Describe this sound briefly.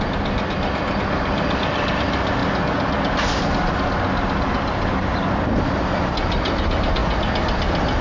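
Diesel engines of Mercedes-Benz dump trucks running as the loaded tippers drive past on a dirt haul road.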